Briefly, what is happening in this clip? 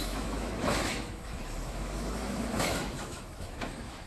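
Mack garbage truck's engine running with a steady low hum, broken by a few short, louder rushes of noise.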